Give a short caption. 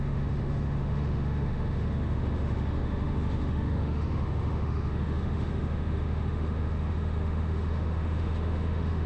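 Semi truck's diesel engine running at highway speed, a steady low drone heard from inside the cab, with road and wind noise over it.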